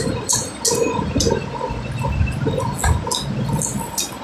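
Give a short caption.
Spoons scooping rice from a plastic food container.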